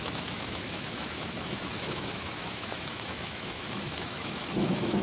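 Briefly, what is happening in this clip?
Torrential rain falling steadily.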